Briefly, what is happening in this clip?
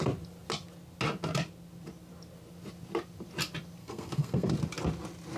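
A screwdriver backing out the mounting screws of a solar charge controller and the unit being worked loose from the wall.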